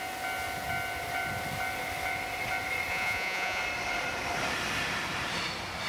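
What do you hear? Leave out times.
Train running on an elevated railway.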